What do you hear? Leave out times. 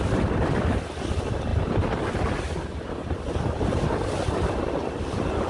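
Heavy wind buffeting the microphone and choppy water splashing against the hull of a 15-foot Gregor aluminium boat running through whitecaps, the noise swelling and easing with the waves.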